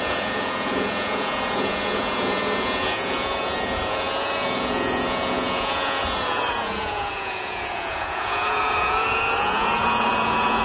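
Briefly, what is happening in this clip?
Electric rotary buffer with a wool pad running steadily through polishing work.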